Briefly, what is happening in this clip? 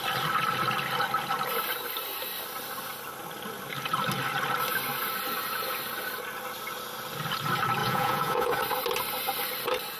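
Scuba divers breathing underwater through their regulators.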